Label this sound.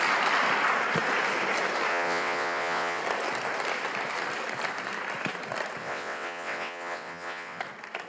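applause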